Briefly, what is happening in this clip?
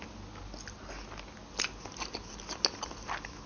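Chewing a mouthful of soft spaghetti in a creamy sauce, with many wet mouth clicks and smacks.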